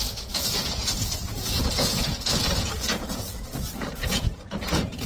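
Straw broom sweeping the dusty metal floor of a truck's cargo bed: a series of irregular scratchy brushing strokes, about one or two a second.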